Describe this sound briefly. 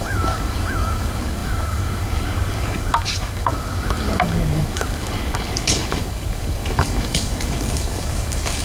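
Dry twigs and brush snapping and crackling underfoot as someone walks through a pine thicket, in scattered sharp cracks.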